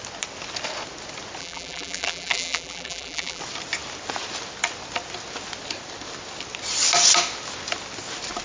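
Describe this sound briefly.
Zipper of a camera backpack being zipped.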